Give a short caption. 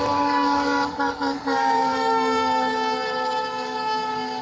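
Indian Railways diesel locomotive horns as two express trains pass at speed. A WDP4 sounds a long multi-note horn that drops in pitch as it goes by, and its LHB coaches follow with a steady rolling noise of wheels on the track.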